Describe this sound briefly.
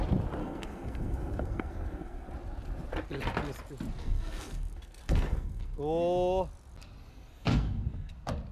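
Skatepark riding: wheels rolling with a rumble over rough asphalt, broken by many sharp knocks and clacks of boards and bikes landing and hitting the ground.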